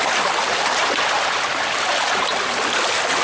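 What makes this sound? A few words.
lapping water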